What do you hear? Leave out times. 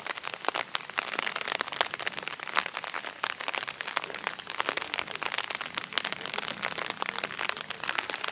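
Rain falling on an umbrella held over the microphone: a steady hiss dense with small drop ticks.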